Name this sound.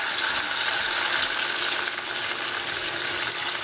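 deep frying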